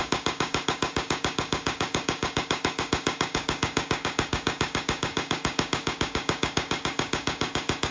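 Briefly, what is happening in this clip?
Tesla coil sparking.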